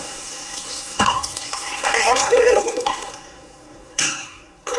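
A metal spoon scraping and clinking inside a tin can as thick coconut milk is scooped out into a cooking pot, with two sharp clicks near the end. A faint sizzle from the pot fades out partway through.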